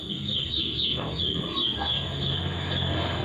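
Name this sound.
bird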